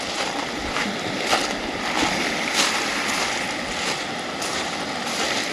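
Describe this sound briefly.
Lake Michigan waves breaking and washing over a rocky pebble shore in a steady surf, with wind gusting on the microphone.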